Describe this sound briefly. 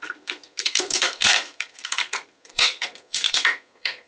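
Small magnetic balls clicking and clattering as they snap onto one another, in irregular runs of sharp clicks with short pauses between.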